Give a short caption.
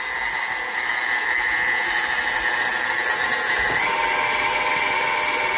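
KitchenAid Artisan stand mixer running, its motor whining steadily as the beater mixes a bowl of buttercream icing.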